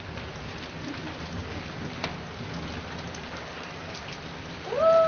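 Steady rain falling on a flat rooftop, an even hiss with scattered drop ticks. Near the end a short call rises in pitch and holds for about a second.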